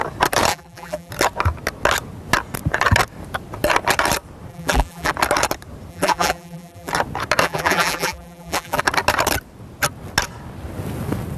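Rattling antlers being clashed and ground together in irregular clusters of sharp clacks, stopping near the end. It imitates two bucks fighting during the rut, to draw a buck in.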